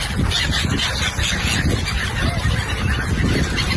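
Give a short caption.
A large flock of gulls calling over one another in a dense, continuous chatter of short cries, over a steady low rumble.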